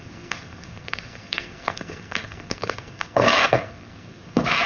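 A metal utensil stirring flour and vanilla sugar in a plastic bowl: light scattered taps and clicks, then two short scraping rustles near the end, mixing the dry ingredients.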